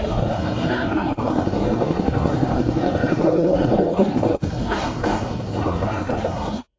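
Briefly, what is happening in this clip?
Street rally crowd: loud overlapping voices, one man talking into a handheld microphone, with vehicle horns honking.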